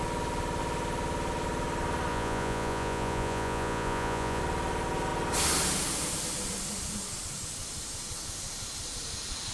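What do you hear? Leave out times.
Tobu 850-series electric train at a standstill, its underfloor machinery, most likely the air compressor, running with a steady hum and whine.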